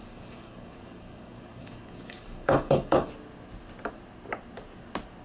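Three sharp knocks in quick succession about two and a half seconds in, then three lighter taps over the next couple of seconds: trading cards being handled and set up against a display shelf.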